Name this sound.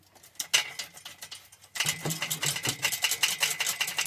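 packaging, hoist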